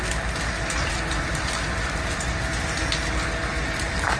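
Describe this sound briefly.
A burning house: steady crackling with scattered sharp pops, over a continuous low rumble.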